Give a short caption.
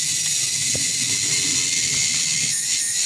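Tropical insect chorus: a steady shrill high-pitched drone.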